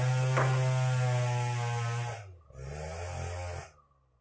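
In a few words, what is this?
chainsaw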